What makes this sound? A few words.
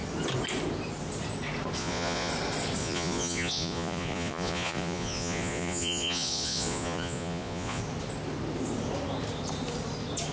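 clicking, birds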